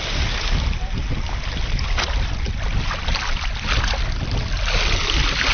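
Seawater pouring and splashing out of a plastic basket fish trap as it is hauled up from waist-deep water, growing louder near the end, with wind buffeting the microphone.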